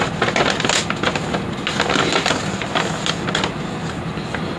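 Paper crinkling and clicking as it is handled: an irregular run of sharp crackles and ticks, busiest for the first three and a half seconds and then thinning out.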